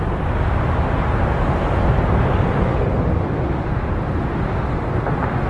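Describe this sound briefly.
Twin-engine jet airliner rolling out on the runway after landing, a steady distant jet rumble, with wind rumbling on the microphone.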